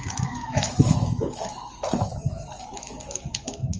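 Clear plastic bag crinkling and clicking in short bursts as it is handled. Chickens cluck in the background.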